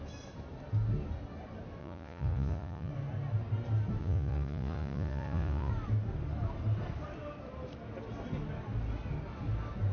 berlin: blücherstraße - the city, the country & me: carnival of cultures
soundwalk during the carnival of cultures
the city, the country & me: june 12,2011
Berlin, Germany, 12 June, 22:31